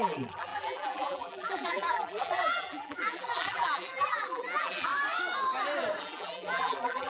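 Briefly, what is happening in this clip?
Crowd of spectators, many of them children, shouting and chattering over one another, many voices at once.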